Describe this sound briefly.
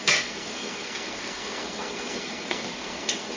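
Metal fork clinking and scraping against a stainless steel frying pan as steak pieces with onions and peppers are turned, about a dozen irregular clinks over a steady sizzle of frying.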